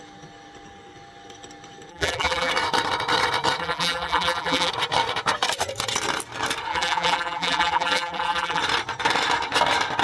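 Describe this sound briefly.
Twin-shaft shredder grinding up a dinner plate.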